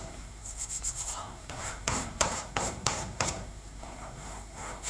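Chalk writing on a blackboard: a series of short scratching strokes and taps.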